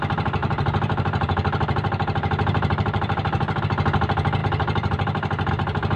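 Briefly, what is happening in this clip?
Engine of a motorized outrigger boat running steadily under way at trolling speed.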